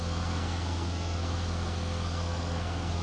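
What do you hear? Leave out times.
Light aircraft's engine and propeller drone heard inside the cabin.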